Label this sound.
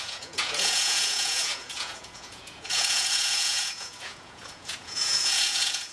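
ratchet hoist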